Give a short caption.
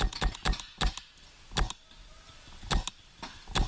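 Magazine-fed paintball marker firing: sharp pops, first a rapid string of about five shots.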